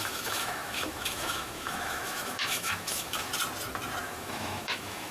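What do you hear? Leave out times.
Small clicks, taps and scrapes of hand work on a small wooden tray as a thin metal tool presses felt lining into its corners.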